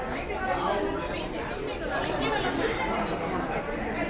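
Background chatter of many people talking at once in a crowded room, steady, with no single voice standing out.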